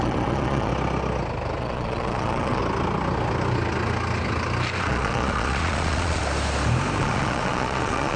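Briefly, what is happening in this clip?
4BT Cummins four-cylinder turbo diesel in a Ford F-150 pickup, running loud under load and revving up and down as the truck drives through a muddy puddle, its tires splashing water.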